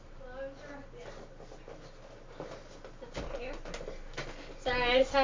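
A woman's voice, faint about half a second in and then close and loud in the last second, with a few light clicks and rustles in between.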